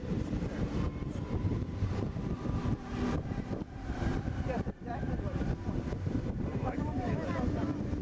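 Voices of a crowd of onlookers talking, over a steady low rumble of street noise and wind on the microphone.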